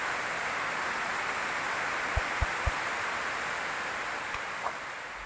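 Heavy rain falling steadily, with water pouring off a roof edge. A few soft low thuds come about two to two and a half seconds in, and a low whoosh starts just before the end.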